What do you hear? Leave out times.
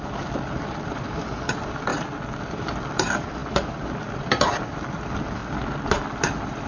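A spoon stirring soybeans in a pot of simmering soy-sauce and corn-syrup glaze: irregular light clicks of the spoon against the pot over a faint, steady simmer.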